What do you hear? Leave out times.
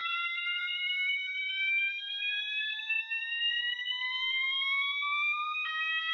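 Fire alarm system's notification appliances sounding after a manual pull station is activated.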